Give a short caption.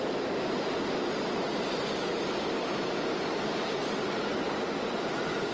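Eight-car R32 subway train approaching and pulling into an underground station.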